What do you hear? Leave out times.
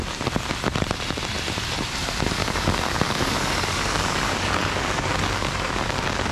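Heavy rain falling steadily: a dense hiss with many close drop hits, growing brighter a couple of times.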